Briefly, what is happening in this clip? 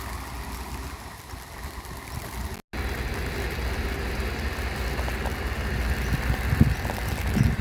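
Diesel locomotive engine running steadily.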